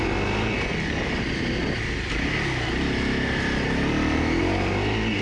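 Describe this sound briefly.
Honda CRF250L's single-cylinder four-stroke engine running as the bike is ridden along a dirt trail. Its note rises and falls as the throttle is worked.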